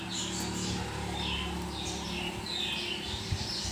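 Small birds chirping repeatedly, with the low rush of water poured from a bottle into a steel bowl of chicken, onion and flour, which stops about three seconds in, as hands squeeze it into bonda batter.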